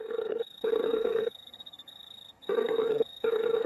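Telephone ringing tone heard down the line: a double-ring pattern of two short buzzing tones, a pause, then two more.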